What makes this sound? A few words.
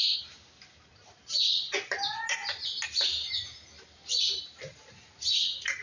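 parrot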